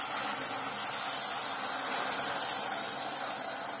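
Water being poured into a hot stainless-steel pressure cooker pot over freshly dry-roasted horse gram, a steady hissing rush as the water meets the heated metal and beans.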